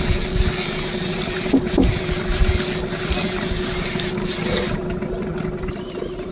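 Steady hum of a small boat's engine over wind and water noise, with two sharp knocks about two seconds in.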